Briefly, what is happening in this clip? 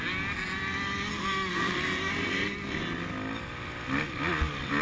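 Motocross bike engine heard from on board, revving up and down in pitch as the rider accelerates, shifts and rolls off through corners, with low thumps and wind buffeting the microphone.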